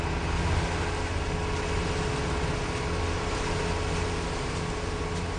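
Motorboat engine running steadily at speed, with the rush of water along the hull and wake.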